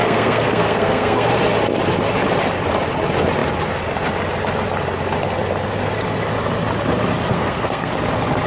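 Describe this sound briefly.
Heavily loaded old flatbed logging truck's engine running under load as it climbs, its tyres churning through mud and slush.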